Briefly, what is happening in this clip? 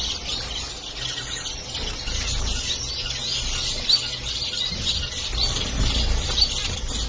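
A flock of caged zebra finches calling, with many short chirps overlapping without a break.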